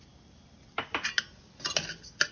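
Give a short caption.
A metal spoon stirring dry, oiled white rice in a stainless steel saucepan, clinking and scraping against the pot.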